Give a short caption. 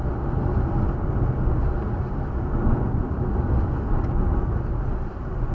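Steady road and engine noise of a moving car heard from inside the cabin: a continuous low hum and tyre noise, with most of the sound low-pitched.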